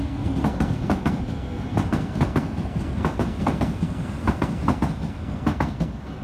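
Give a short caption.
An Osaka Metro 21 series subway train runs past slowly as it comes into the station. Its wheels rumble and click over the rail joints, and its motor whine falls in pitch as it slows.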